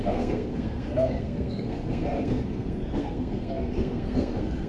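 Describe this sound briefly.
ER2R electric multiple unit heard from inside its door vestibule while running along the track: a steady loud rumble of wheels on rail with rattling.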